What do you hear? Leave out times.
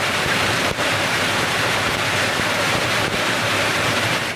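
Muddy floodwater rushing over rocks: a steady rushing noise with frequent sharp crackles throughout.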